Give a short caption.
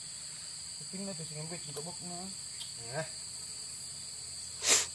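Insects chirring steadily in two constant high-pitched tones.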